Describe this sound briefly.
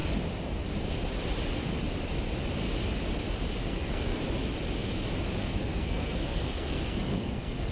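Loud, steady rush of airflow over a GoPro camera's microphone during wingsuit flight.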